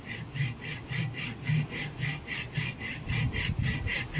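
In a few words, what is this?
hand saw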